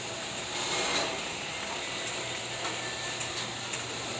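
Wire shopping cart rattling and clicking as it is pushed along, over a steady low hum.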